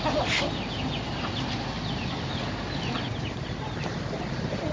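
A flock of chickens calling quietly, with many short falling chirps and clucks throughout.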